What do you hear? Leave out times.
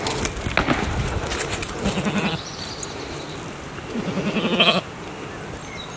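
Ouessant rams butting heads.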